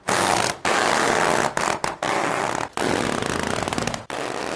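Self-adhesive carpet protection film being peeled off its roll as it is unrolled across carpet. It makes a loud, rasping crackle in several long pulls, broken by short gaps.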